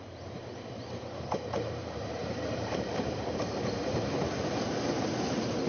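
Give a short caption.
A Chichibu Railway electric commuter train on the move.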